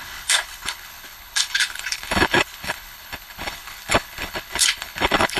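About six small, sharp clicks and taps of hard little parts being handled on a wooden workbench: a violin tailpiece, its plastic tail gut and the gut's small threaded nuts. One click comes about half a second in, three close together around two seconds in, and two near the end, with quiet room tone between them.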